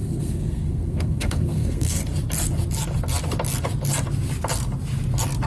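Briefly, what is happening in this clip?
Ratchet wrench clicking in short irregular bursts as it tightens the nut on a car battery's hold-down clamp, over a steady low hum.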